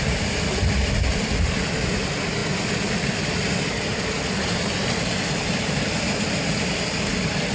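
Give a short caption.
Steady rushing of a waterfall and stream.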